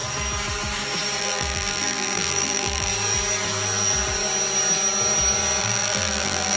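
DJI Phantom 4 Pro quadcopter hovering close by, its four motors and propellers giving a steady buzzing whine of several tones with a thin high tone on top. The lower tones shift in small steps as the motors adjust speed to hold the drone in the air.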